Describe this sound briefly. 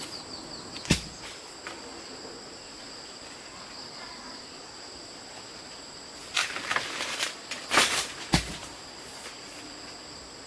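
Insects chirring steadily at a high pitch, with scattered sharp knocks and rustles.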